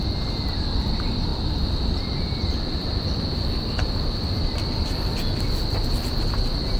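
A continuous high-pitched insect drone from the woodland, holding one steady pitch throughout, over a constant low rumble.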